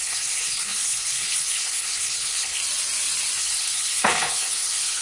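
Hot pan juices sizzling steadily in a terracotta dish around a just-roasted beef joint, with one sharp knock near the end.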